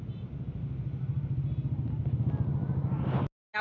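A steady low rumble that rises in pitch just before it cuts off abruptly at a brief silent gap about three and a half seconds in.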